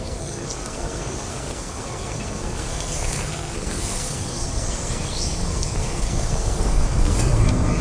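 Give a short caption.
Grassy field ambience: an insect chirping in an even, repeating high pulse, with scattered bird chirps.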